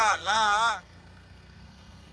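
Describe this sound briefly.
Diesel engine of a Mahindra 575 DI tractor towing a loaded trolley, running with a low rumble that fades away as it passes.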